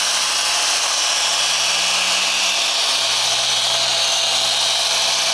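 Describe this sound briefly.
SPTA 15 mm dual-action polisher running steadily on a car's paint with a foam pad, a steady motor whine over a low hum.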